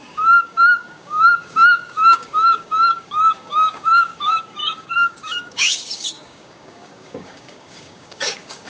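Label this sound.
monkey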